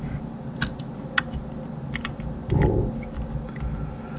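Computer keyboard and mouse clicks while working in software: scattered single clicks, with a quick run of keypresses near the end as Ctrl+Z is pressed four times. A short muffled thump comes about three seconds in.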